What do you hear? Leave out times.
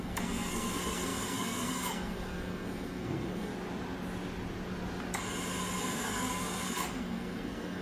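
Steady low machine hum.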